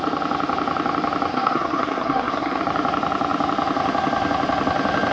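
Air Venturi Nomad portable PCP compressor running steadily with a fast rhythmic pulse, filling an Air Venturi Avenger air rifle's air cylinder.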